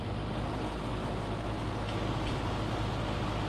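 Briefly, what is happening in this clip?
1993 Janitrol 3.5-ton heat pump outdoor unit starting up in cooling mode.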